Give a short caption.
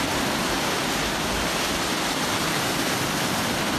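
Black Sea waves rushing and splashing against a concrete shore edge: a steady surf noise.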